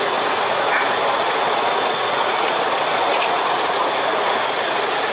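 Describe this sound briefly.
Insects droning in one steady, continuous high-pitched tone over a soft background hiss, with no change in level.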